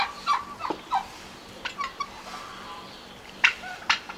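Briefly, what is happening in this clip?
Domestic turkey gobbling.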